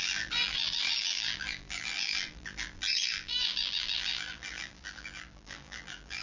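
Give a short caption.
Many caged pet birds, budgerigars and cockatiels among them, chirping and chattering in a dense high twitter. It comes in several long bursts with quieter stretches between, with frequent short clicks throughout.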